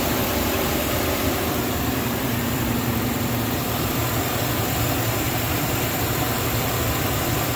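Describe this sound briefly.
2012 GMC Sierra 1500 pickup's gasoline engine idling steadily, heard from over the open engine bay.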